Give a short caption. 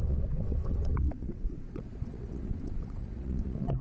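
Muffled underwater sound heard through a camera's waterproof housing: a low, churning rumble of water movement with many scattered clicks and knocks.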